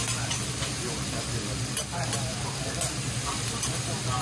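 Metal okonomiyaki spatulas clicking and scraping on a steel teppan griddle, with a handful of sharp clinks, while the food sizzles on the hot plate. A steady low hum sits under it all.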